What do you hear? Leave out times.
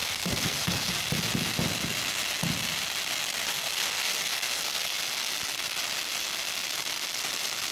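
Chinese firecracker strings going off in a dense, continuous crackle, mixed with the hiss of fountain fireworks.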